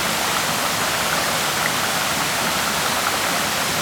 佳山溪, 佳民村 Xiulin Township - stream
stream
Zoom H2n MS+XY +Sptial Audio
Hualien County, Taiwan, December 2016